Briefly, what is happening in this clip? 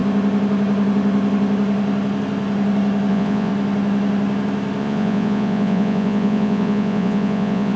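A Toyota Solara's V6 engine, heard inside the cabin, being started.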